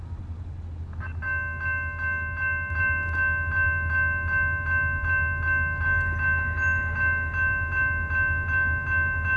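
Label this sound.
train horn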